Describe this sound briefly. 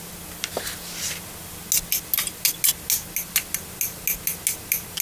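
Hobby side cutters snipping small plastic parts off a model kit's runner.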